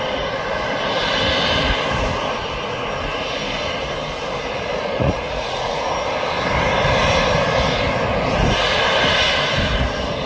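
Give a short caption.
Airbus A320 jet engines at taxi power.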